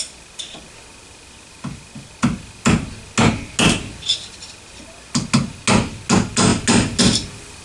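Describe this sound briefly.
Hammer and punch tapping on the mill quill's spindle bearing nut to set the bearing preload: a few scattered metallic taps.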